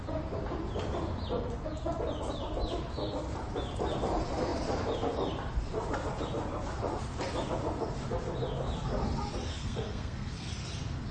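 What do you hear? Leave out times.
Many chickens clucking and calling at once in a barn, a dense, unbroken chatter of short calls over a steady low rumble.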